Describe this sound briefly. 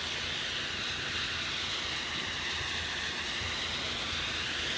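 Hot-water pressure washer spraying a high-pressure jet at close range onto a wall to melt off dripped paint: a loud, steady hiss with the machine's engine and pump humming underneath. The hiss's tone sweeps slowly up and down.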